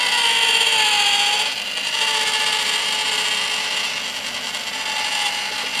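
Small battery motor of a novelty cat-in-box coin bank whirring, starting suddenly and running steadily as the toy cat rises out of the box to grab the coin, with a brief dip in level about one and a half seconds in.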